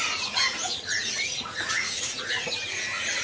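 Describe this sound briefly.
Many caged songbirds calling at once: a dense mix of short chirps and gliding whistles.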